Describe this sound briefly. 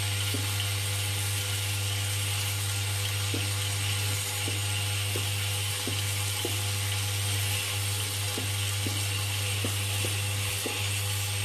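Vibratory bowl feeder running with a steady low hum, metal M8 automotive clip nuts rattling as they travel round its spiral track, with light irregular clicks.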